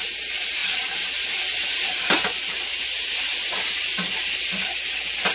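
Potatoes, carrots, celery and onions sizzling steadily as they fry, with two or three light clicks of a spoon among them.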